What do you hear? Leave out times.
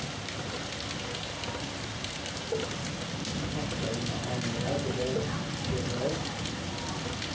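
Steady rain falling during a thunderstorm.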